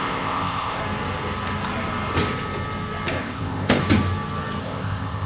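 Steady workshop hum with a few short knocks and clunks as parts and the aluminium supercharger housing are handled on the bench, the loudest a close pair about four seconds in.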